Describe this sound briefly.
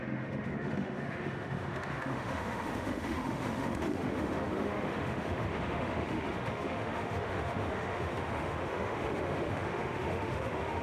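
Model train of maroon coaches running past close by on a curved track.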